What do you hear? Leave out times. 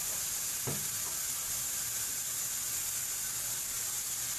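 Steady hiss of rushing air.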